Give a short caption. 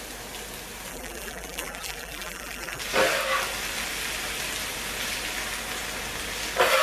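Olives frying in tomato paste in a pan, a steady sizzle, broken by several short clatters and scrapes of utensils against the pan as chopped tomato is added.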